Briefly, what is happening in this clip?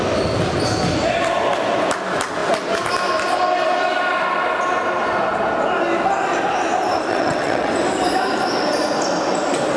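A futsal ball being kicked and bouncing on a sports-hall floor, echoing in the large hall, with players' and spectators' voices calling out throughout.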